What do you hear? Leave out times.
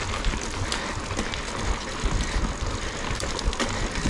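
Mountain bike riding up a long climb, heard from a camera on board: steady tyre and drivetrain noise over a low rumble, with many scattered sharp clicks and rattles.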